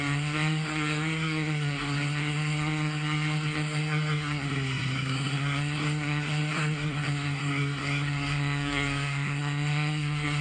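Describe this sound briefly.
Multirotor drone's electric motors and propellers humming steadily, heard close up from a camera mounted on the drone. The pitch dips and recovers several times as the drone lifts off, manoeuvres and climbs.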